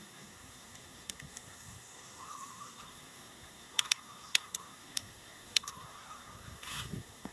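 A bird calling in the background: a short trilled call repeated three times, with a fainter high twittering about a second in. Several light clicks of a spoon against a small ceramic bowl come in the middle as minced garlic is scraped into the dipping sauce.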